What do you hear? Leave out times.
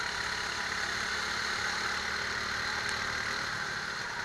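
Rental go-kart engine running at speed, heard from on board the kart.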